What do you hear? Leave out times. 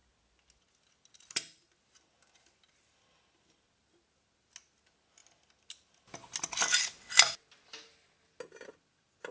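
Small metal parts of a chain grinder being handled and fitted together by hand on a steel table: clinks, clicks and rattles in irregular bursts.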